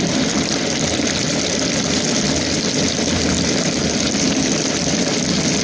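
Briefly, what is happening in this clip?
Maandazi dough frying in hot oil: a steady sizzle and bubbling, with a few brief crackles.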